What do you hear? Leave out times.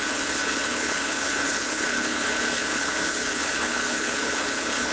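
Pressure washer running, its pump and motor making a steady whine over the hiss of the water jet hitting carpet floor mats.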